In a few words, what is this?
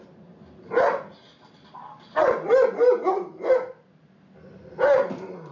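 dog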